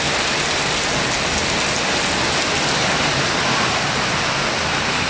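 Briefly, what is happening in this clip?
Steady rain falling, an even hiss of water with no breaks.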